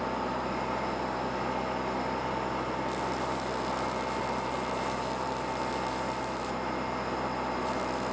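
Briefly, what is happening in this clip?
Morane-Saulnier MS.880B Rallye light aircraft's piston engine and propeller running steadily in cruise flight, heard inside the cockpit.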